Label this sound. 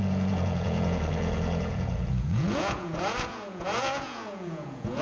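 car engine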